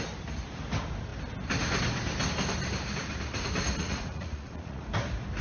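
Freight train rolling past, a steady rumble and rattle of cars and wheels on the rails.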